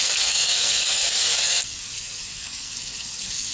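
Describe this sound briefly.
Katla fish pieces coated in turmeric sizzling as they fry in hot oil in an iron kadai: a steady high hiss.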